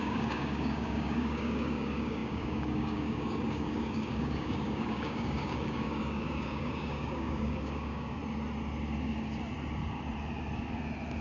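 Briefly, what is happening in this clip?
Diesel engine of a tracked corn combine harvester running steadily at a constant pitch.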